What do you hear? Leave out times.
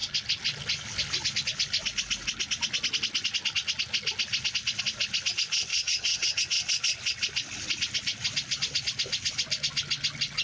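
Cucak jenggot (grey-cheeked bulbul) birdsong looped for bird training.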